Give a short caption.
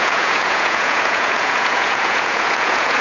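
Large concert-hall audience applauding steadily after an orchestral performance, with a few brief calls heard over the clapping.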